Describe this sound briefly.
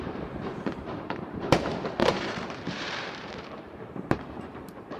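New Year's Eve fireworks and firecrackers going off all around.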